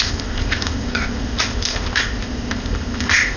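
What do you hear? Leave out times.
Lobster tail shell cracking as it is pried open by hand after being cut down the back with shears: a dozen or so sharp, irregular snaps and clicks.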